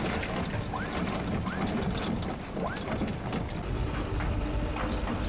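Anchor chain paying out through the bow windlass during a stern-to mooring, a run of irregular clicks and clatters with a few short squeaks. About three and a half seconds in, a steady low rumble of the yacht's engine comes in.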